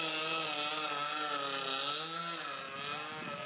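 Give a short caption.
OS 40 FP two-stroke glow engine of a 40-inch RC Yak model plane, turning an 11x4 propeller, running in flight.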